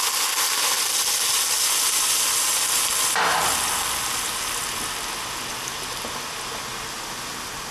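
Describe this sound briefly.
Smoking-hot oil poured onto minced ginger, scallions and salt in a stainless steel bowl.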